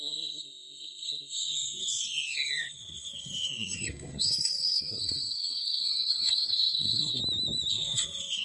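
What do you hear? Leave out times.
A person's loud, shrill whistling: about eight long whistles, some held steady and others wavering, most dropping in pitch as they end.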